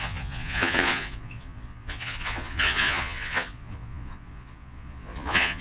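Cardboard box and plastic packaging of a Beyblade set rustling as it is opened, with hard plastic parts clattering out onto a tabletop, in several bursts.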